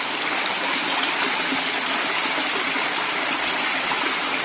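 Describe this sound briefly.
Shallow rocky woodland stream running over stones and small drops, a steady, even babble of water.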